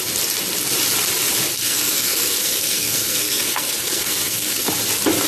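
Chopped onions sizzling in a little oil in a frying pan, softening, with a steady hiss while they are stirred. A few light clicks sound about three and a half and four and a half seconds in.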